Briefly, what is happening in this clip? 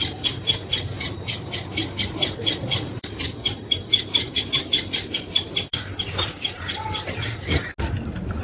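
Wet squishing and crackling of raw meat strips being mixed by hand with salt, chilli powder and turmeric. This stops abruptly and a quick, regular high chirping takes over.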